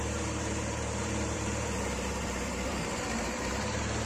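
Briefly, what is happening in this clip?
Two-wheel-drive farm tractor's diesel engine running steadily under heavy load, its pitch shifting a few times, as the tractor strains to pull a stuck trailer out of soft mud.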